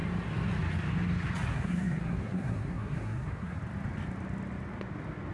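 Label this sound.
road traffic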